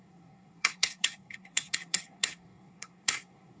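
Computer keyboard typing: a quick run of about fifteen keystrokes starting about a second in, the last one the loudest.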